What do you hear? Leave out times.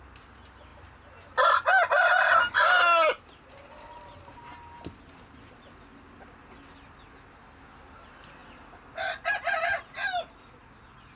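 Roosters crowing.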